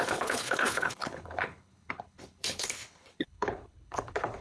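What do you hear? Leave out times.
Groceries being handled and stocked into a fridge: a run of quick clicks, knocks and taps as cartons and jugs are set into clear plastic fridge bins.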